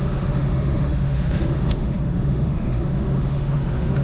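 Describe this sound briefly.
Steady rush of wind and road noise on a bicycle-mounted camera moving in a tight pack of road racers at about 35 km/h, with a low steady hum and a few sharp clicks.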